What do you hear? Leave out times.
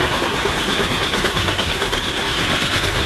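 Kaman K-MAX (K-1200) helicopter's intermeshing twin rotors beating in a rapid, even chop over the steady whine of its turbine as it lifts off and climbs away.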